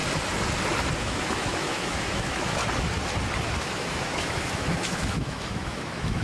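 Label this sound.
running water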